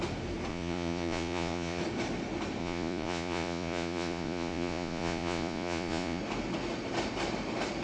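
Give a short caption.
Passenger trains passing on the rails, the wheels clacking steadily over the rail joints.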